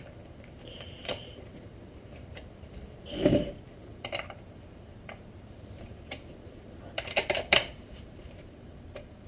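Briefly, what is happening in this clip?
Light clicks and small knocks of hands working on a Husqvarna 455 Rancher chainsaw's bar, chain and side cover.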